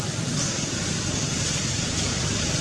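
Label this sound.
ambient noise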